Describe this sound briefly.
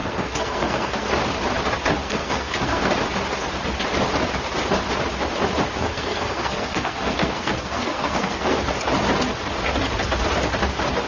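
Close-miked eating sounds: fingers squishing and mixing rice with fish curry and egg on a plate, and chewing, heard as a steady wet crackling.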